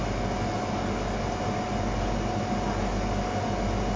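Bakery machinery running with a steady, even hum and a constant whine, unchanged throughout.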